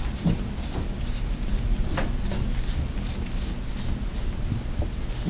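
Metal soft-tissue scraping tool stroked over the bare skin of the neck and upper back: a soft, scratchy rasp with each short stroke, about two strokes a second.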